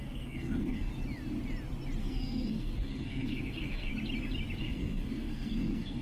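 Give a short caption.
Spring woodland ambience: many songbirds chirping with short, quick down-slurred notes, over a faint steady low rumble.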